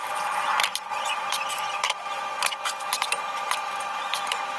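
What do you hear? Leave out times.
Metal spoon clicking and tapping against a steel mixing bowl and a metal muffin tin as cake batter is spooned into paper cups: many short, irregular clicks over a steady hum.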